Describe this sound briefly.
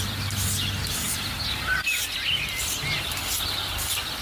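Songbirds calling and whistling outdoors.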